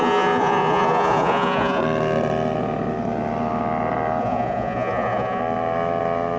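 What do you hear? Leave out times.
DLE 55 single-cylinder two-stroke gasoline engine of a large-scale radio-controlled Tiger Moth biplane, droning in flight.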